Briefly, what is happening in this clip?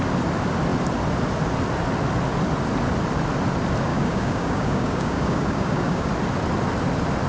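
Steady rush of a shallow river running over rocks, loud enough that the lock's pin clicks can't be heard over it.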